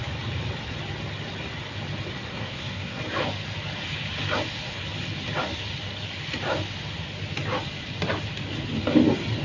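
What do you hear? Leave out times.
Cauliflower and mushroom stir-fry with a little liquid sizzling in a pan, stirred with a spatula that clicks and scrapes against the pan a number of times.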